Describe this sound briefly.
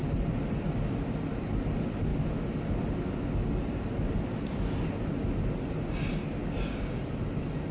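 Car interior road noise while driving at a steady speed: a constant low rumble of engine and tyres with a steady hum, and a few brief high hisses.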